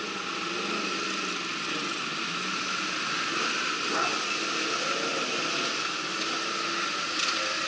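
Sport motorcycle engines running at low revs, their pitch wavering as throttles open and close, over a steady hiss and a steady high tone.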